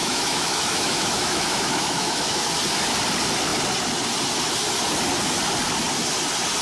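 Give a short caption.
Truck-mounted drum wood chipper running under load, chipping logs and branches: a loud, steady rushing noise with an engine underneath.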